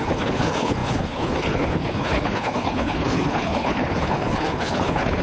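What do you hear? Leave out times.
Triple-headed freight train passing.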